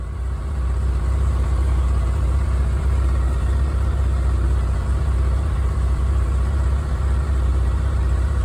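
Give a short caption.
Hürlimann 361 tractor's diesel engine running steadily at about 2000 rpm while cruising at an easy 25 km/h, heard loud from the driver's seat.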